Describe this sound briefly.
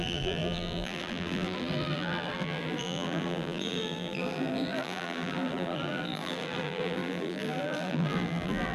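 A badminton rally.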